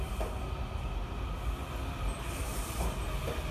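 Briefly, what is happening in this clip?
Washington Metro subway train running alongside the platform as it slows into the station.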